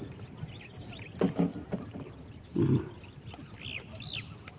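Steady high-pitched insect chirring, with two short low voice sounds in the first half and two quick bird chirps near the end.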